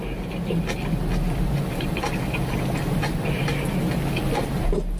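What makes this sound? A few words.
eating noodles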